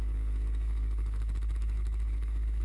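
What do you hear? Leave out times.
Suzuki Burgman 650 maxi-scooter being ridden at road speed: a steady low rumble of wind and road noise on the scooter-mounted camera, with the parallel-twin engine's drone underneath.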